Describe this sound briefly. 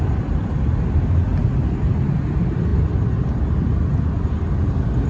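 Steady road traffic.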